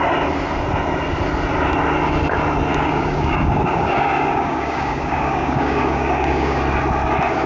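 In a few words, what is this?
engine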